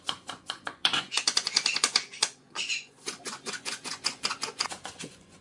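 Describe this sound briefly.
Chef's knife chopping crisp vegetables (purple cabbage, red onion, napa cabbage) on a wooden cutting board.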